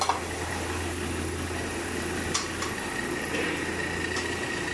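Steady low mechanical hum, with a faint high whine coming in about two seconds in and a few light clicks.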